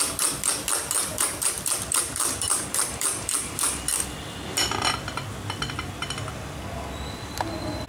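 Coil-spring hand whisk beating eggs and melted butter in a bowl: quick, even clicks at about five a second that stop about halfway through, with a few weaker clicks just after.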